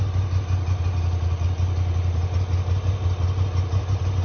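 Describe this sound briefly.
A 2024 Moto Guzzi V85 TT's 853 cc air-cooled transverse 90° V-twin idling steadily in neutral, with no revving.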